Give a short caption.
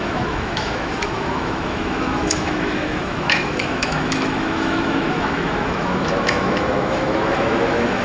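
Open-air football pitch ambience.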